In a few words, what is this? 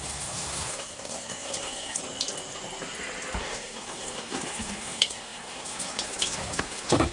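shower head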